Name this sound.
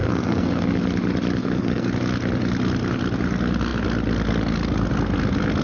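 aircraft engine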